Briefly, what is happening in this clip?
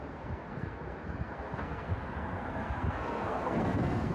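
Street traffic noise with wind buffeting the microphone.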